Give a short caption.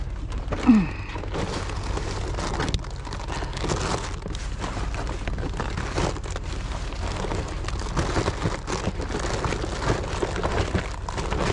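Plastic packaging and bags crinkling and rustling continuously as packaged baked goods are handled and stuffed into a full bag, with many small clicks.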